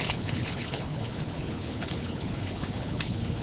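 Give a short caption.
Campfire crackling over a steady hiss.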